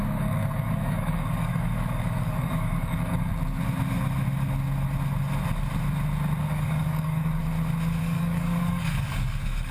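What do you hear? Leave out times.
Honda Gold Wing motorcycle engine running at cruising speed, with steady wind and road noise rushing past the camera on the moving bike.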